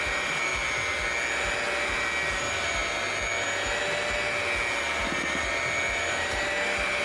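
Electric hand mixer running steadily with its beaters in a bowl of cake batter: a continuous motor whine with a slightly wavering pitch.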